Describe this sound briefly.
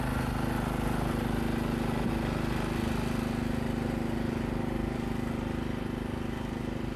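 An engine running steadily at a constant speed, an even low hum that slowly fades.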